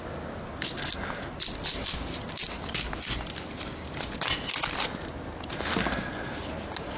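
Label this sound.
knife on wood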